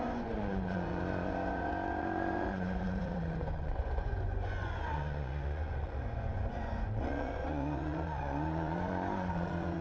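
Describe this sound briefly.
Ford Escort Mk1 rally car's engine heard from inside the cabin, driven hard: its pitch climbs and drops back again and again as the driver accelerates and lifts.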